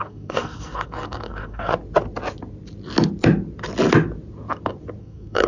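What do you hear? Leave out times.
Hands handling and squeezing a filled rubber balloon: rubber rubbing and scraping against skin and nails in short clusters of sharp strokes, three bursts of them.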